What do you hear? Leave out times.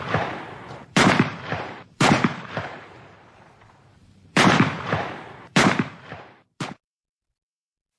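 Shotgun firing six shots at uneven intervals, each report trailing off in an echo; the last is cut short.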